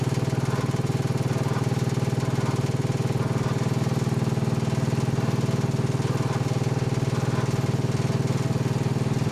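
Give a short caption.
Riding lawn tractor's 18-horsepower twin-cylinder engine running steadily at a constant speed.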